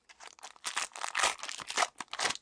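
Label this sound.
card pack wrapper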